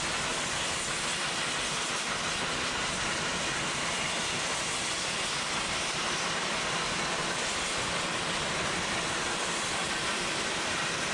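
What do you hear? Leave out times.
Union Pacific mixed freight train's cars rolling past close by: a loud, steady, even noise of steel wheels on rail, with a hiss, unbroken throughout.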